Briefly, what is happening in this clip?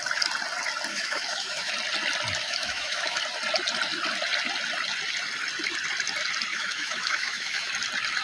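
A small stream running steadily over rocks, an even rushing of water.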